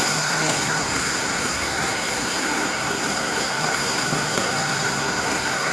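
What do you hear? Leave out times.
Kyosho Inferno Neo ST 3.0 nitro RC truggy's small two-stroke glow engine idling with a steady high buzz.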